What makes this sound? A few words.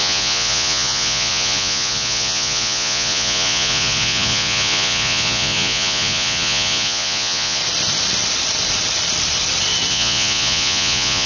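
angle grinder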